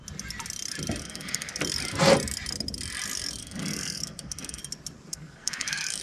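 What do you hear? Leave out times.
Spinning reel being cranked against a hooked bass, its gears giving a run of fine clicking.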